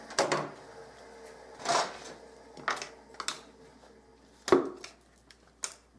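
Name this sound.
CNC router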